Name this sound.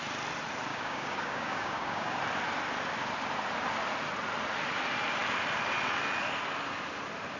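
motor vehicle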